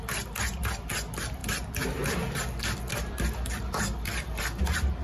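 Overripe plantain being mashed by hand in a stainless steel bowl: a quick, uneven run of soft squishes and taps, about three or four a second, with a sharper knock right at the end.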